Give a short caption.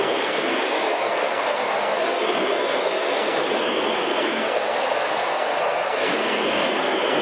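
Steady jet engine and airflow noise inside the cockpit of a Snowbirds CT-114 Tutor flying in formation: an even rushing noise with a high whine that wavers up and down.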